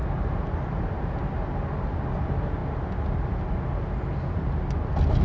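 Steady low rumble of background noise with no clear events, swelling briefly near the end.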